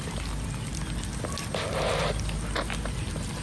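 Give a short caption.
Several cats chewing and tearing at a cooked whole chicken: scattered sharp clicks and smacks over a steady low rumble.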